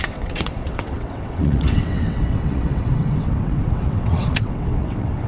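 A few sharp clicks and rustles, from rod and line handling and steps in the brush on the bank, over a low rumble that swells about one and a half seconds in.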